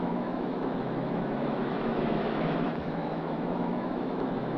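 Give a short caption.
Steady rumble of city traffic.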